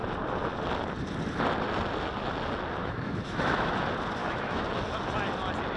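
Wind buffeting the microphone: a loud, steady rushing noise that swells in gusts about one and a half and three and a half seconds in.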